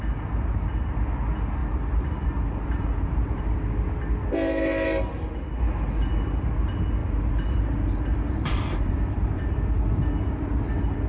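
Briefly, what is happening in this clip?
Union Pacific locomotive air horn from the approaching train.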